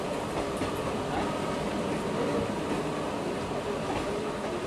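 Running noise of a moving Indian Railways train heard at an open coach door: steady wheel-on-rail rumble with a few sharp clacks as the wheels cross rail joints. An EMU local train rushes past close alongside in the first seconds.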